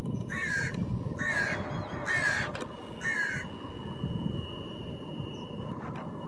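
Crow cawing four times, about a second apart, over a steady low background rumble.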